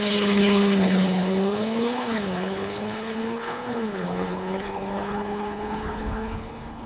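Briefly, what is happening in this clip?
Volkswagen Golf 7 R's turbocharged 2.0-litre four-cylinder launching off a drag strip start line. It is held at steady revs.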